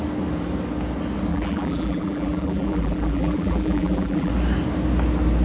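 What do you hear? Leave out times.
A graphite pencil scratching across drawing paper as it shades, over a steady low hum.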